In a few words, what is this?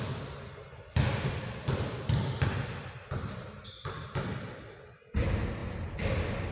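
ball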